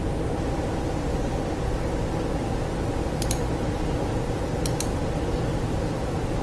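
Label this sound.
computer mouse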